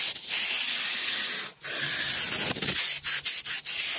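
Chisel-tip paint marker rubbing across a textured white surface as it lays down green paint, a faint scratchy hiss in long strokes, broken by a short gap a little before two seconds in and several quick dabs near the end.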